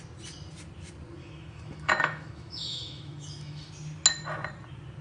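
Light kitchen clinks and knocks of a utensil against a dish while butter is brushed onto rolled dough. There is a short knock about two seconds in and a sharp, briefly ringing clink about four seconds in.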